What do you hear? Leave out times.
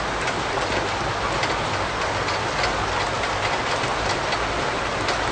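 Steady rain falling: a dense, even patter of drops with a low rumble underneath.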